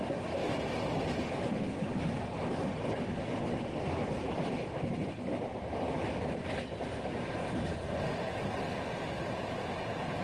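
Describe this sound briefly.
Indian Railways express train running along the track: a steady rumble with the clickety-clack of coach wheels over rail joints.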